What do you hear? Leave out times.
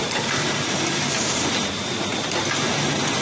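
A full-automatic DC connector cable soldering machine running: a steady mechanical noise, with several sharp clicks and a few short hisses as its mechanisms move.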